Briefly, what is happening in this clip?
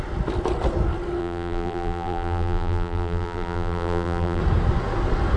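Mountain bike rolling fast down a steep paved road: wind rumbling on the handlebar-mounted microphone and a steady hum from the bike that drifts slightly up and down in pitch with speed. A few brief clicks and knocks come through along the way.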